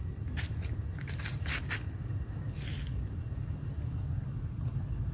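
Outdoor ambience: a steady low rumble with scattered sharp clicks in the first half and a few short high chirps.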